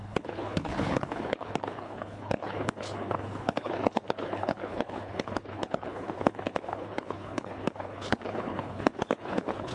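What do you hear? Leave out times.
Fireworks display.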